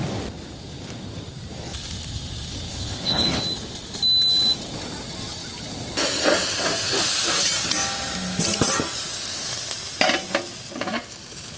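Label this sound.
sizzling meat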